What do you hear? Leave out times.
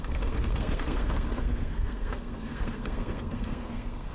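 2023 Ibis Ripmo AF mountain bike on Maxxis Assegai tyres descending a dirt trail, heard from the rider's GoPro: a steady rumble of tyres on dirt and wind buffeting the microphone, with frequent knocks and rattles as the bike goes over bumps.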